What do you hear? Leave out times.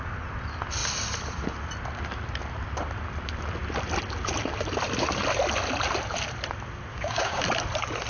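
A hooked carp thrashing at the surface close to the bank.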